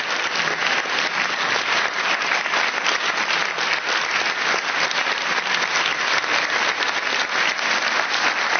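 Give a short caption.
Concert audience applauding steadily: a dense, even clapping that holds at the same level throughout.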